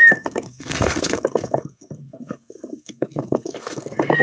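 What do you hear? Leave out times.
Hamster's claws pattering and scrabbling on a hard plastic floor close by, in irregular bursts.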